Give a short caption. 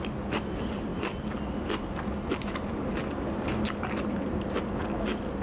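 Close-miked chewing of rotisserie chicken, with frequent wet mouth clicks and smacks over a steady low hum.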